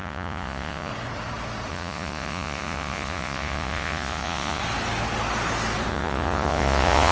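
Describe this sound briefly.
A car's engine hum and road noise mixed with the steady rush of floodwater.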